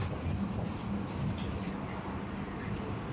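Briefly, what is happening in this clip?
Cabin noise inside a moving city public-transport vehicle.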